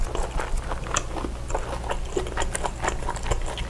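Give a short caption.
Close-up chewing of a scallop from a spicy seafood stir-fry: soft mouth sounds with many small clicks and smacks.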